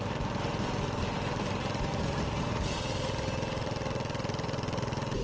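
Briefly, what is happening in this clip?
Small single-cylinder Predator engine running at a steady cruise, heard from on board while riding.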